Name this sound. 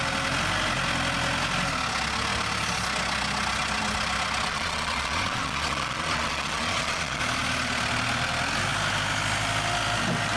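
tractor engine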